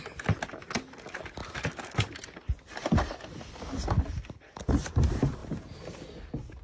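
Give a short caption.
Toys being handled close to the microphone: a plastic toy blaster and plush toys rustling and knocking together in irregular clicks and clatters, with a few louder knocks.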